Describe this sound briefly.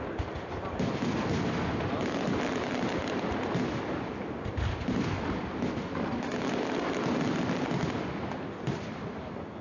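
Aerial firework shells bursting in a dense, continuous barrage.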